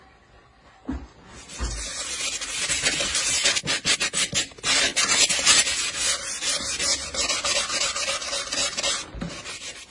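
Sanding a thin turned wooden piece on a wood lathe: a steady rasping hiss of abrasive on wood that starts about one and a half seconds in and stops near the end, with a dull knock just before it starts and another as it stops.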